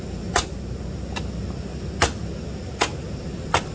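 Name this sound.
clicks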